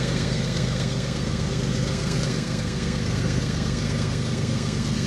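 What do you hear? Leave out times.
Diesel locomotive engines running steadily, a loud, unbroken low engine drone.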